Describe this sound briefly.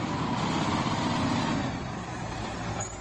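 A Labrie Automizer side-loading garbage truck's diesel engine runs and revs while its hydraulic arm grabs, lifts and empties curbside carts.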